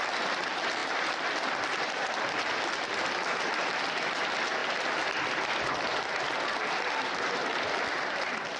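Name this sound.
audience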